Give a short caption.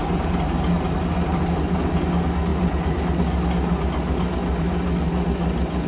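Profilo Premium-9 front-loading washing machine in its final spin with an unbalanced load: a steady motor hum over a deep drum rumble.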